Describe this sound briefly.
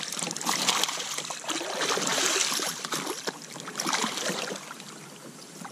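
Wind gusting on the camera microphone over water splashing and lapping at a kayak, as a small pike thrashes at the surface and is lifted aboard.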